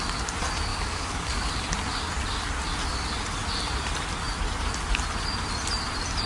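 Steady spring rain falling, with scattered drop ticks, and a small bird chirping in short high notes again and again over it.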